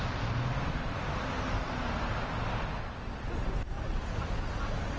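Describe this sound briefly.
Steady road and vehicle noise with a low engine rumble, changing abruptly a few times.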